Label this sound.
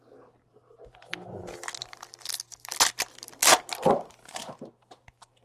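card pack wrapper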